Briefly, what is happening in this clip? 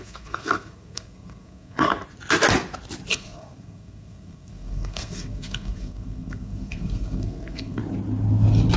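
Paperboard product carton being opened by hand and a bottle slid out of it: scattered rustles, scrapes and sharp clicks.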